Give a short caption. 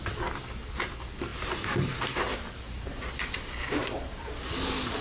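Scattered small clicks and rubbing as .177 pellets are pushed by hand into the link belt of a Sig Sauer MPX pellet pistol magazine, with short bursts of rustling hiss in between.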